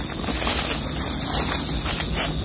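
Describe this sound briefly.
Night insects chirping steadily in undergrowth.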